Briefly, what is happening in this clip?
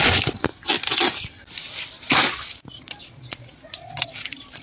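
Red amaranth stalks being cut and torn with a small blade.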